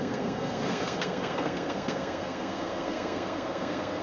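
Truck's diesel engine idling, heard from inside the cab, while the air compressor builds brake pressure toward governor cutoff. A couple of light clicks come about one and two seconds in.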